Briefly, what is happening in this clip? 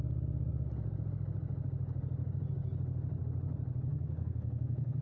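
Yamaha MT-07's 689 cc parallel-twin engine heard from the rider's seat.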